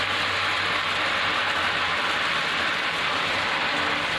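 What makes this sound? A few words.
frying food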